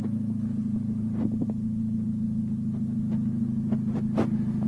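Morgan Plus 4's four-cylinder GDI engine idling with a steady low hum, with a few light clicks over it.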